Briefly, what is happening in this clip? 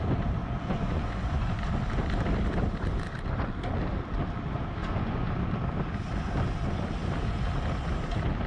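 Wind rushing over a bike-mounted action camera's microphone as a road bicycle races at close to 30 mph, a steady loud rush heaviest in the low end, with a few brief clicks.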